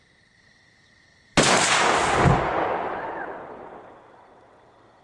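.223 Bushmaster rifle shot hitting a propane tank, which bursts into a fireball: a sudden sharp crack about a second in, then a heavy rushing blast that dies away over about four seconds.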